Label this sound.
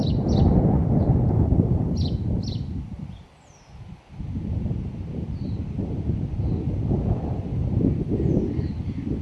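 wind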